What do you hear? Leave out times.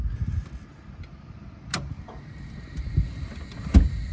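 Clicks and knocks of switches and controls being worked in a 1951 Cessna 170A cockpit during pre-start checks, with the engine not yet running.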